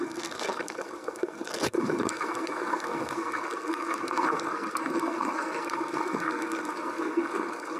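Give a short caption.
Underwater sound picked up by a camera filming beneath the surface.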